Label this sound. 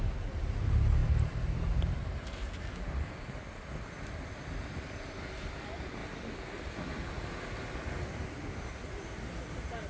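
car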